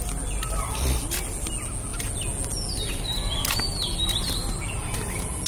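Birds calling outdoors, short curving chirps repeated every second or so, over a thin steady high tone in the background. A single sharp click near the end is the loudest sound.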